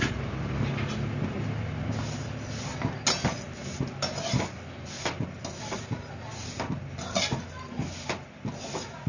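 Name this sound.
spatula on pan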